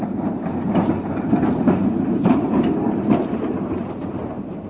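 Vintage tram passing close, its wheels rumbling on the rails and knocking sharply several times over track joints and crossings, loudest in the middle and fading as it moves away.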